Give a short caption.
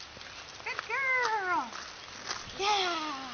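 Two drawn-out vocal calls that slide down in pitch.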